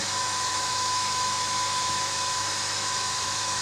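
Steady machine whir with a thin, high steady tone running under it, like a small motor or fan; a single short click near the end.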